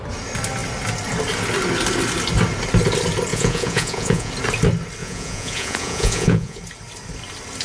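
Tap water running into a stainless-steel sink over lemons in an enamel colander, as the lemons are rinsed by hand. The water starts about half a second in and stops just before the end, with a few sharp knocks as the lemons are handled in the colander.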